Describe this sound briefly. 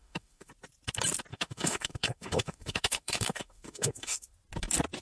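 Irregular small clicks, taps and scratches of hands handling zip ties and plastic parts on a 3D printer's Y-axis carriage. The clicks come in clusters.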